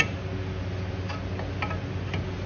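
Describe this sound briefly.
Sharp metal-on-metal clicks and clinks from a four-jaw lathe chuck being worked by hand with its chuck key while a part is dialed in to a dial indicator.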